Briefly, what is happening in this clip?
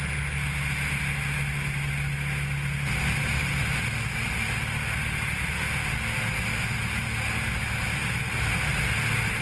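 Maule M4 floatplane's piston engine and propeller droning steadily in flight.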